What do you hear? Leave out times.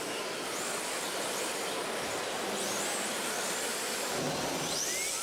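1/10-scale electric RC drift cars running around a smooth track: high whines rising and falling, over the steady din of a busy hall.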